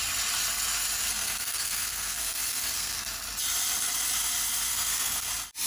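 Pandan batter sizzling as it is poured into the hot, oil-greased cups of a kuih cara mould: a steady hiss that gets louder about three and a half seconds in, as more cups are filled, and cuts out for an instant about five and a half seconds in.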